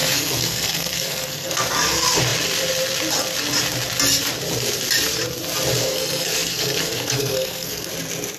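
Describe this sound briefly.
Poha frying in a metal kadai, sizzling, while a metal spatula stirs and scrapes it around the pan, with a few sharper scrapes along the way.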